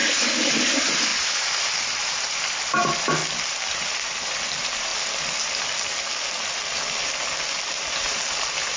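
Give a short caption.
Sliced onions and green chillies sizzling steadily in oil in a black iron karahi.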